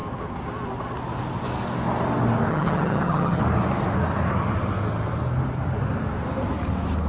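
Road traffic and wind rushing over the microphone while riding an electric dirt bike beside a busy road, getting louder about two seconds in.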